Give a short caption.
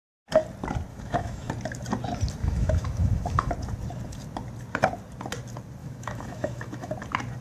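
Pit bull gnawing a lamb bone: irregular crunching and clicking of teeth on bone.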